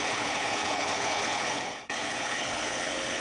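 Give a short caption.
Food processor motor running with its grating disc shredding zucchini, a loud steady whine under the grinding of the zucchini pushed through the chute.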